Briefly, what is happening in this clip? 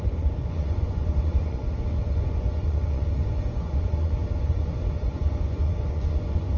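Superyacht's main engines idling: a steady low rumble with a faint even hum above it.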